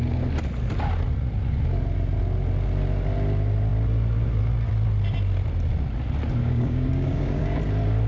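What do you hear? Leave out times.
Adventure motorcycle engine running on a gravel road, heard from a camera mounted on the bike, under a heavy low rumble.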